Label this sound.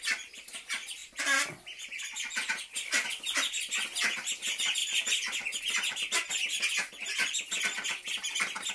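duck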